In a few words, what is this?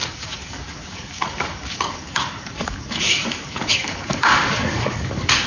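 footsteps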